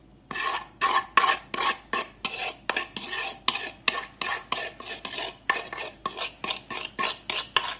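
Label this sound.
spoon scraping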